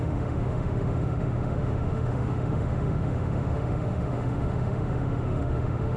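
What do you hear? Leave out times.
Inside a 2008 New Flyer D40LFR diesel bus on the move: a steady, unbroken engine drone with road and tyre noise.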